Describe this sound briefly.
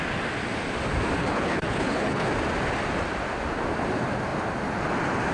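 Sea surf washing against limestone rocks in a steady wash, with wind buffeting the microphone in low, irregular thumps.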